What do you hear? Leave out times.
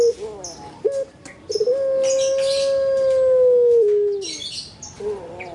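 Puter pelung (Barbary dove, Streptopelia risoria) singing its long drawn-out coo.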